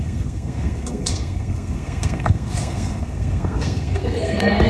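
Horse walking on sand arena footing: soft, scattered hoof steps over a low background rumble, with a faint voice starting about four seconds in.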